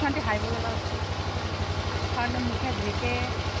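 A small engine idling with a steady, rapid low throb, with voices over it.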